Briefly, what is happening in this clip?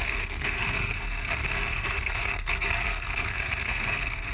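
Steady wind rush and low rumble on the bike-mounted camera's microphone at highway speed, over the constant drone of a BMW R 1200 motorcycle's boxer-twin engine cruising without change in revs.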